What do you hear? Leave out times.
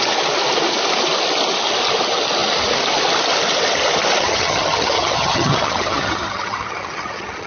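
Shallow rocky stream running and trickling over stones.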